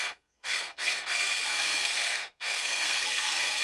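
Electric screwdriver motor whirring in three short bursts, then held on, stopping for a moment just under two and a half seconds in and starting again, as it backs out a screw.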